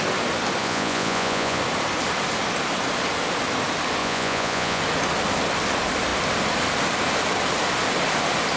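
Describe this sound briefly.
Floodwater rushing across a street, a steady noise of moving water.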